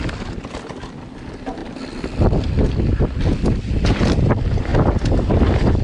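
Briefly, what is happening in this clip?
Mountain bike riding fast down a dirt trail: wind buffeting the microphone over tyre rumble, with the bike rattling and knocking over bumps.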